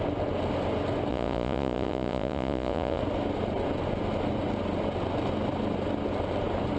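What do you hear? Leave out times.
Guimbal Cabri G2 helicopter's Lycoming O-360 four-cylinder piston engine and rotors running steadily on the ground, heard from inside the cockpit: a constant low drone that does not change in pitch.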